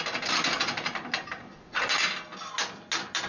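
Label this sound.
metal target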